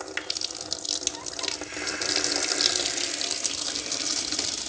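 Water running hard from an open tap, a steady hiss that grows louder about two seconds in, with a faint steady hum under it.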